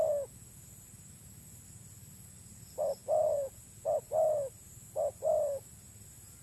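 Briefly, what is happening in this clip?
Spotted doves cooing.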